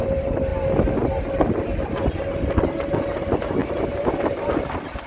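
Inside a bus moving at highway speed: low road and engine rumble with frequent short rattles, and a steady whine that fades out near the end.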